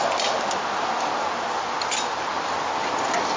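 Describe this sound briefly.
Ratchet wrench clicking on the 17 mm caliper bracket bolt of a rear disc brake, with metal clinks.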